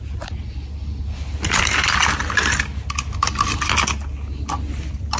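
Light clicking and rustling handling noises: a dense flurry of small clicks about one and a half seconds in, then a string of separate clicks and a few more near the end.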